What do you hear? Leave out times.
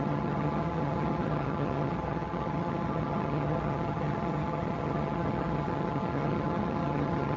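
Electric motor and propeller of an FPV flying wing whining steadily, heard through the onboard camera with heavy wind rush. The pitch sags slightly.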